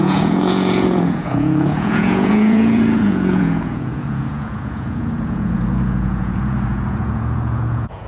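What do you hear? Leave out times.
Heavy diesel trucks passing on a gravel road.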